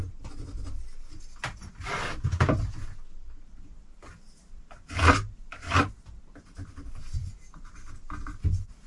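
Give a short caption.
Woodworking on a wooden table.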